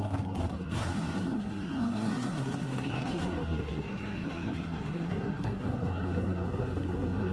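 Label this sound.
car engine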